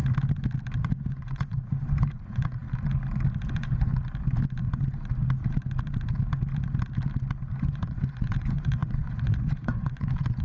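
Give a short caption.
Mountain bike ridden over a rough, leaf-covered dirt trail: a continuous low rumble of wind and tyres, with frequent rattles and clicks from the bike.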